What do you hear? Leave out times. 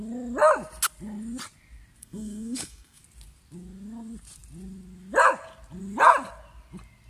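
American cocker spaniel whining and barking in a run of calls: drawn-out whining notes that rise into sharp barks.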